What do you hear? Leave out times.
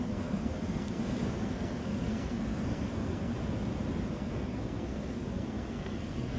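Wind buffeting the microphone over the steady rush of ocean surf breaking on a sandy beach.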